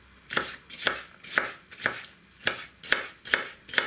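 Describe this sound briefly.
Large kitchen knife chopping sweet red peppers on a wooden cutting board.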